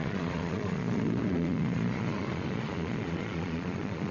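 Steady low engine rumble without a clear pitch.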